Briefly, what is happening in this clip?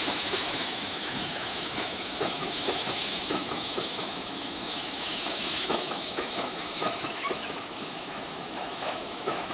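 Steam locomotive and its carriages running into the platform.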